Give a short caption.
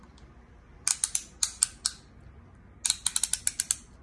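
Small plastic lever of a miniature toy claw machine being twisted, giving sharp ratcheting plastic clicks.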